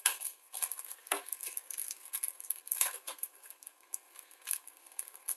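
Clear plastic parts bags crinkling and rustling as bagged model kit sprues are handled, with a string of irregular sharp crackles.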